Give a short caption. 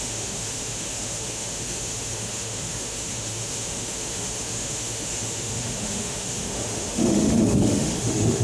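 Heavy rain pouring steadily in a thunderstorm.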